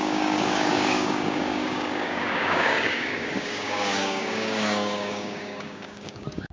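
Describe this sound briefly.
A motor vehicle's engine running, its pitch slowly rising and falling.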